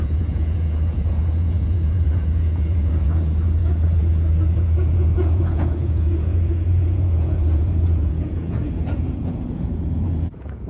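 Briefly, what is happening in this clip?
Loaded grain hopper wagons of a freight train rolling past.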